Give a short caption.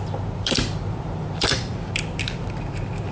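Hands squeezing and pressing slime.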